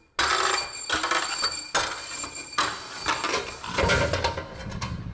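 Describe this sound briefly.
A homemade chain-reaction contraption running: a quick succession of knocks, clatters and metallic clinks from objects toppling and falling onto a metal sign and a wooden floor.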